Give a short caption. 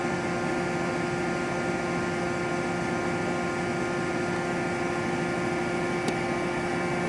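Okuma Multus B400-W multitasking CNC lathe running a program under power: a steady machine hum with several steady whining tones from its spindle and axis drives, unchanging throughout.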